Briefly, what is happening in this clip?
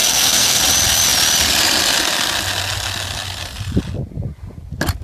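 Electric drill spinning a paint-mixer paddle through a bucket of soapy water, with a wavering motor whine over a churning noise.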